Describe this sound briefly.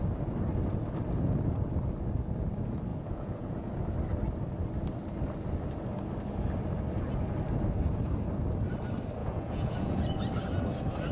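Golf cart driving along a paved path: a steady running and rattling noise with a faint steady whine.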